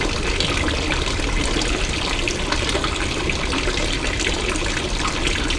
Petersgasse, Basel, Schweiz - Brunnen an der Petersgasse
fountain in the empty Petersgasse on a winter morning, a bell rings from the Peterskirche nearby